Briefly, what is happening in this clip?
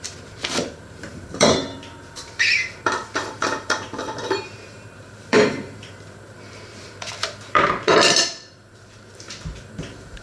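Kitchen clatter of pots, dishes and cutlery being handled.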